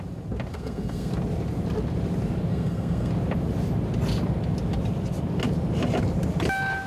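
Vehicle cabin noise while driving in rain: a steady low engine and road rumble with scattered light knocks. Near the end the rumble drops away and a high tone starts beeping on and off.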